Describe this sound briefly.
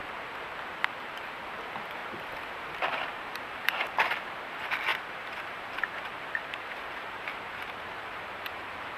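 Birds feeding at a wooden tray feeder: scattered short scratchy rustles and taps as a female northern cardinal and a white-throated sparrow peck and shuffle through mixed seed.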